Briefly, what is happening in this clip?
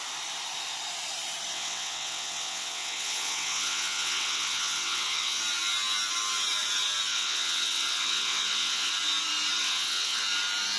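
Steel drill bit being ground on a powered drill-bit sharpener: a steady, harsh grinding hiss that dips briefly a couple of times as the bit is worked.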